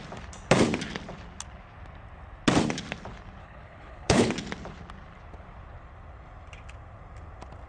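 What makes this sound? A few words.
rifle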